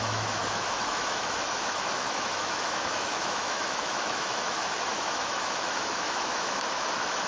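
Steady rush of river water pouring and splashing over rock in a small cascade.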